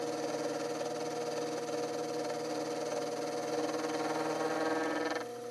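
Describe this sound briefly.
Sherline mini mill running with a dovetail cutter milling a dovetail into a steel block: a steady motor and spindle whine over the noise of the cut.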